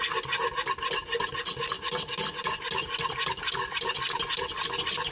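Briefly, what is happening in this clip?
Wire whisk beating hot sugar syrup in a nonstick pot, a fast, continuous scraping of the wires against the pot. The syrup, cooled to about 190 degrees, is being whipped to turn it white and foamy for bee fondant.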